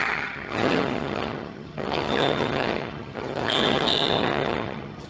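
A group of fencers' feet stamping on a sports-hall floor in unison during a footwork drill: four heavy thuds about two seconds apart, each trailing off in the hall's echo.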